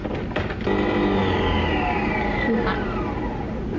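Nespresso Vertuo capsule coffee machine: a few clicks as the lid is pressed shut, then about a second in the machine starts brewing with a steady motor hum, one tone gliding down in pitch over the next two seconds.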